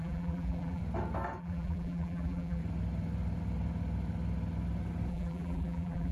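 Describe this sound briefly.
Yanmar SV08 micro excavator's small diesel engine running steadily while the machine is worked.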